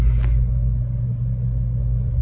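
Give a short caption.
Steady low electrical hum with a faint, thin high-pitched whine above it: the kind of sound he is straining to hear while the power supply is plugged in.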